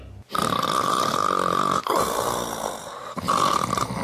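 A person's exaggerated, comedic snoring: two long, rasping snores, with a third starting near the end.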